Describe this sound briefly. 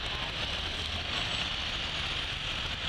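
Dense downtown traffic of city buses, cars and motorcycles, a steady low engine rumble under constant road hiss.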